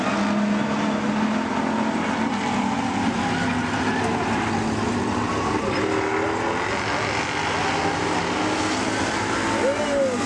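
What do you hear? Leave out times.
Several Bomber-class stock car engines running and revving around a short oval track, their pitch rising and falling as they lap.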